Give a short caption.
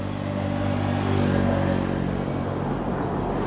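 Motor vehicles passing on the road.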